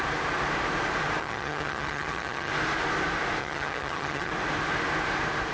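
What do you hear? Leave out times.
Large car ferry under way: a steady drone of engines and machinery, with several steady hum tones over a rushing wash.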